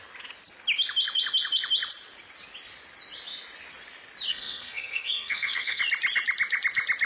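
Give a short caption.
A songbird singing.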